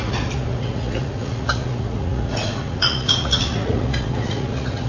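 Metal spoon clinking against a stainless steel bowl a few times, with a short metallic ring about three seconds in.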